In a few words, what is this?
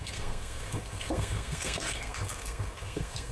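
frying food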